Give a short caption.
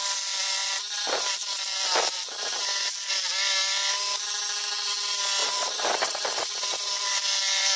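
Scroll saw blade cutting through a brass plate.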